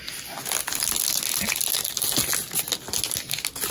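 Crinkling of foil booster-pack wrappers and plastic card packaging being handled. It is quiet for about a second, then a dense run of sharp crackles follows.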